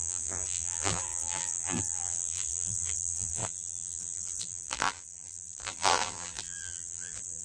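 Steady high-pitched drone of insects, with a couple of short rustling noises about four and a half and five and a half seconds in.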